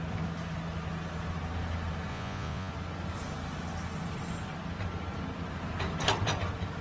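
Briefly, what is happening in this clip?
Small crawler excavator's diesel engine running steadily under load.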